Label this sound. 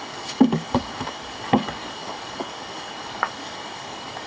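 stones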